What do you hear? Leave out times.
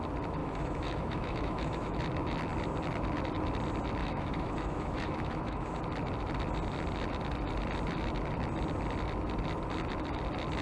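Car driving steadily at road speed, heard from inside the cabin: an even mix of tyre and road noise with engine hum.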